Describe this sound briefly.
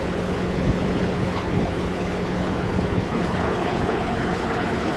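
A ferry's engines running with a steady low drone and hum.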